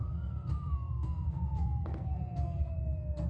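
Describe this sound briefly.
Fireworks bang and crackle in short sharp cracks.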